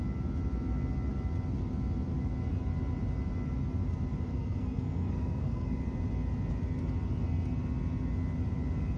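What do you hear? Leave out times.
Boeing 737-900's wing-mounted CFM56-7B turbofan at full takeoff thrust, heard from inside the cabin over the wing: a loud, steady engine roar with a heavy rumble during the takeoff roll, continuing after liftoff into the climb.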